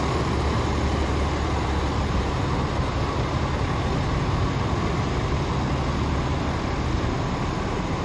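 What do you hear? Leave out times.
Scania P450 tractor unit's 13-litre six-cylinder Euro 6 diesel engine idling steadily.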